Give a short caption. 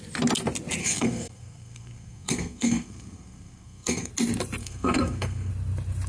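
Torque wrench and socket working a car's fuel filter banjo bolt up to 50 ft-lb: a scatter of sharp metallic clicks and clinks as the bolt is tightened and the wrench is lifted off.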